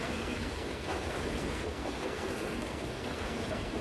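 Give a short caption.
A loaded coal train's steel hopper cars rolling past: a steady rumble and clatter of wheels on the rails that keeps on without a break.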